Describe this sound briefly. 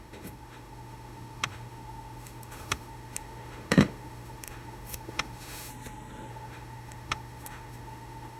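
Scattered small clicks, taps and rustles of fingers handling paper strips and clear tape against the plastic doors of a toy tram, over a faint steady hum.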